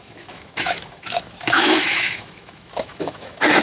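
A few irregular clicks, knocks and scrapes, the loudest about two seconds in and another near the end, as a caged civet eats dry dog food from its dish behind wire mesh.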